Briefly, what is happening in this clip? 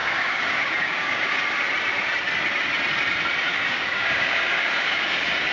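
Model trains running on the layout.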